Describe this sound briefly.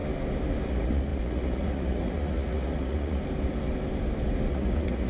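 Car driving slowly, heard from inside the cabin: a steady low rumble of road and engine noise with a faint constant hum.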